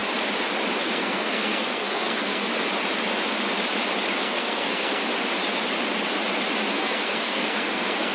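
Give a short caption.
Small river waterfall cascading over rocks into a pool: a steady, even rush of water with little low rumble, unchanging throughout.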